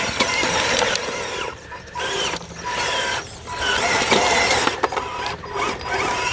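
Electric motor and geared drivetrain of an RC4WD Trail Finder 2 scale crawler truck whining and grinding as it crawls over rocks and up a steep dirt bank. The whine rises and falls with the throttle, and there are a few sharp clicks.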